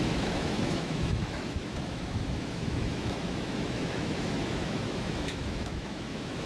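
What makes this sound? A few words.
noise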